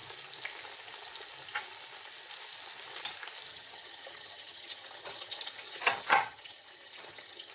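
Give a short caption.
Pişi, dough pockets filled with white cheese, sizzling and crackling as they deep-fry in hot oil in a pan.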